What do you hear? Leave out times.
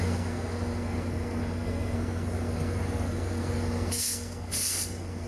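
VIA Rail F40PH diesel-electric locomotive standing at a platform, its diesel engine running with a steady low drone and a steady hum.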